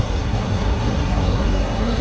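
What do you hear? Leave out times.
London Underground 1992 Stock Central line train running into the platform and slowing to a stop, with a steady rumble of wheels and motors and faint tones falling as it slows.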